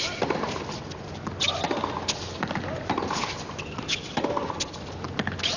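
Tennis rally on a hard court: a string of sharp pops from racquets striking the ball and the ball bouncing, going back and forth at an irregular pace.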